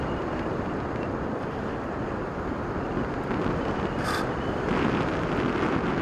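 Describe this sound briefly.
Wind rushing over an FPV model plane's onboard camera in flight, a steady noise that swells and eases as the plane banks, with a few brief ticks.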